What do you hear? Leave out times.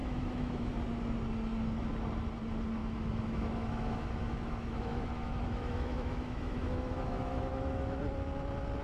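Kawasaki ZX-4RR's 399 cc inline-four running at a steady cruise of about 100 km/h through its stock catalysed muffler, the engine note climbing slightly a few times and settling, over steady wind and road noise.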